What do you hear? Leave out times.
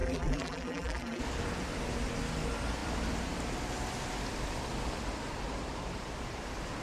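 Road traffic on rain-wet tarmac: engines and the hiss of tyres on the wet road.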